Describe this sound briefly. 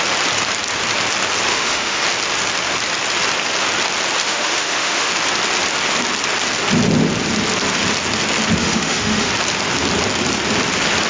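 Heavy, steady thunderstorm rain.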